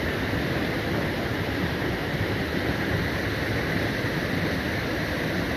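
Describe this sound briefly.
Steady rush of water flowing through a concrete trout-farm raceway.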